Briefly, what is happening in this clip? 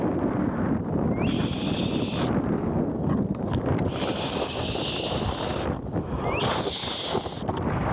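Wind buffeting the microphone and rustling the leaves and branches of a small tree, a steady rushing noise.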